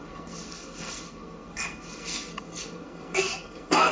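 Soft rustling and shuffling of babies moving about on a kitchen floor and inside a low cabinet among pots and pans, with a few short, louder noises near the end.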